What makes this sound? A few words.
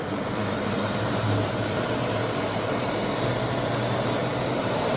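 kitchen torch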